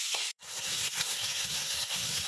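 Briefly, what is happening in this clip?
Small whole tengra fish frying in hot oil in a wok, a steady sizzle.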